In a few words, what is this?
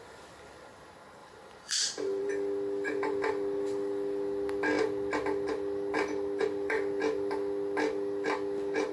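fluorescent lamp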